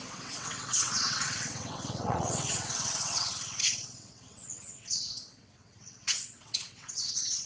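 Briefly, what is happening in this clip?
Outdoor ambience with faint, scattered bird chirps. Three long swells of broad noise rise and fall.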